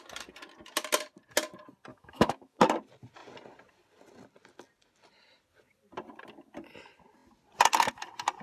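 Handling noise from a phone being held against clothing: fabric rubbing and brushing over the microphone, with sharp clicks and knocks. The noise goes quiet for a couple of seconds around the middle and comes back loudest near the end.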